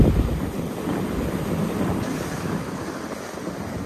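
Steady wind rushing over the microphone, with a brief low buffet from a gust just after the start.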